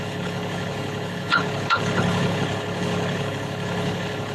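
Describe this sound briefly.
Diesel engine of a Sany SY35U mini excavator idling steadily with a slow pulsing hum.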